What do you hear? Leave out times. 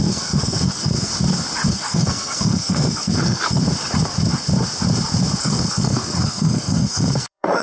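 Greenland sled dog running in harness through snow.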